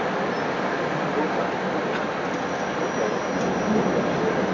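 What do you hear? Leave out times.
KiHa 350 diesel railcar heard from inside the cab, running slowly past a station platform: a steady rumble of engine and wheels on rail.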